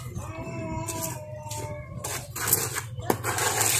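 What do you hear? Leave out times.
Hand trowel scraping over freshly poured wet concrete in short strokes while the slab is smoothed.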